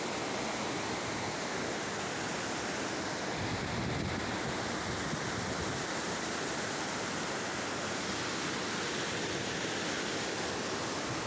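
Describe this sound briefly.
Muddy floodwater swollen by heavy rain rushing and churning through a channel and over a spillway, a steady, unbroken rushing noise.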